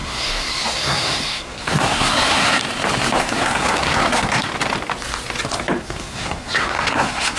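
A short hiss of air about one and a half seconds in as the kayak's inflatable sponsons are finished off, then scattered clicks and rustles of the kayak parts being handled.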